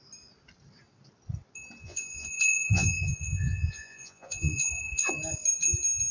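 Small metal bells on the bullocks' neck ropes jingling and ringing as the animals are led forward, starting about one and a half seconds in, with a few dull low thuds.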